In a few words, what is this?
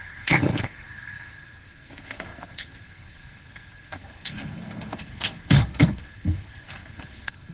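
popcorn kernels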